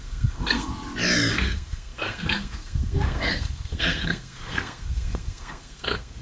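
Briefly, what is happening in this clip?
Pigs grunting, a steady string of short, irregular calls one after another.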